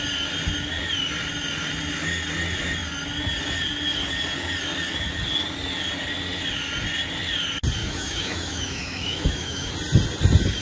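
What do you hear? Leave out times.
Handheld electric angle grinder fitted with a sanding disc, running with a steady high whine that wavers slightly in pitch as it is worked over a solid-wood slab.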